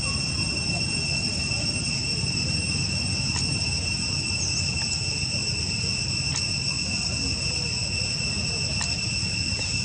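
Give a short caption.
Steady, unbroken high-pitched insect drone over a low background rumble.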